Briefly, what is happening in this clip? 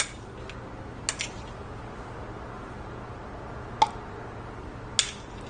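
Metal spoon tapping and clinking against a plastic blender cup and a plate while chopped fruit is spooned in: a handful of short, sharp taps.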